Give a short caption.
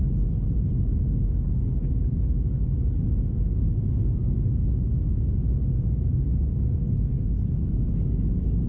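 Steady cabin noise inside a Boeing 737: the low rush of airflow and the CFM56 jet engines, with a faint steady hum above it.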